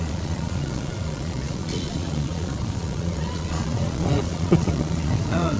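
A steady low rumble, with people's voices coming in during the last second or two.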